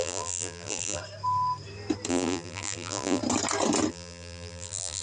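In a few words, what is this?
glass jar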